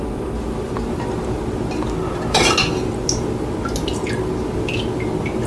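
A small saucepan knocks against a metal pot as it scoops used frying oil, with one loud clatter about two and a half seconds in and a few light clinks after it. Oil drips and trickles back into the pot.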